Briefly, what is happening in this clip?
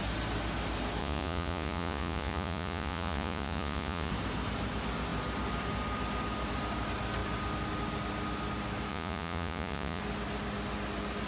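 New Holland Dabung 85 tractor's 85 hp four-cylinder diesel engine running steadily under load as it drives a wheat straw chopper through the PTO shaft. The chopper's steady rushing noise runs over the engine.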